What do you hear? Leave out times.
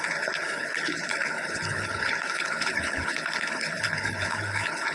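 Underwater ambience heard through a GoPro's waterproof housing: a dense, steady crackling of many fine clicks, muffled and filtered.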